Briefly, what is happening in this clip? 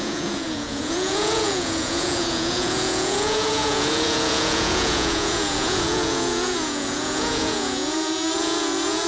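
FPV quadcopter's electric motors and propellers whining as heard from its onboard camera: several close tones that waver up and down together with the throttle and dip sharply a few times. Wind buffets the microphone now and then.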